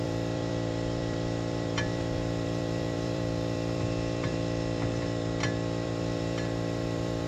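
Air compressor running with a steady hum while it refills its tank, then shutting off shortly before the end as it reaches pressure. A few light clicks sound over it.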